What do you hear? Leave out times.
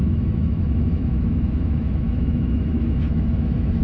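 A high-wing jet airliner's engines running steadily at taxi power, heard from inside the cabin: a dense low rumble with a steady whine over it.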